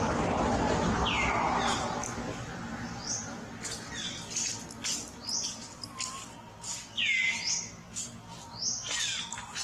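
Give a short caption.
Wild birds chirping: many short, high chirps scattered throughout, with a few calls that slide down in pitch.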